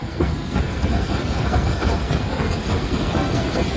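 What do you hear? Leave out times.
BR Standard Class 9F 2-10-0 steam locomotive passing close by at low speed.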